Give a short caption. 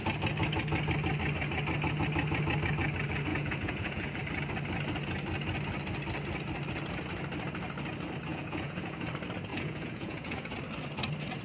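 A small fishing boat's engine running steadily, with a fast, even firing beat.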